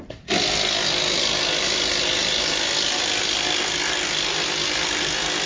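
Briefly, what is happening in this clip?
Makita impact driver running on an old original shock-absorber nut: a short burst.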